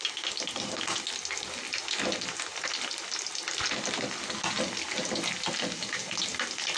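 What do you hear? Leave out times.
Fish pieces deep-frying in hot oil in an aluminium kadai.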